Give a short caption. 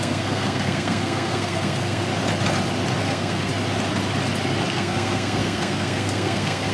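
Farmall 806 tractor running steadily in the field, pulling and driving an IH 47 square baler that is picking up and baling hay.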